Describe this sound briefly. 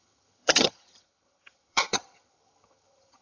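Sharp clicks and knocks of hard plastic parts of a snap-fit model airliner as a horizontal stabilizer is worked into the tail.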